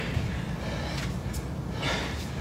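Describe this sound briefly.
Men breathing hard under exertion.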